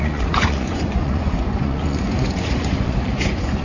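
Wind rumbling steadily on the microphone over open-air waterfront ambience, with a brief higher-pitched sound about half a second in.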